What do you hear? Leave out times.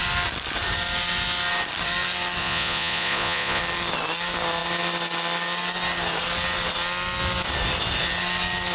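Milwaukee M18 cordless string trimmer running at a steady, pitched whine while cutting grass along a patio edge, with a few sharp clicks along the way.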